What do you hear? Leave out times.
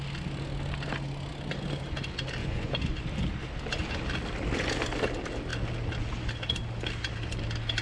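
Bicycle being ridden along a trail.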